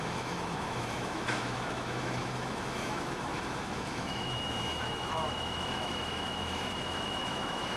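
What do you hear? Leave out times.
Road traffic.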